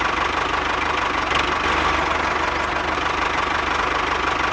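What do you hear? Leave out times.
A couple of light clicks as a wire hitch pin is fitted to a toy trailer.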